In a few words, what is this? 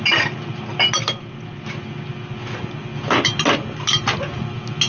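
spoon on plate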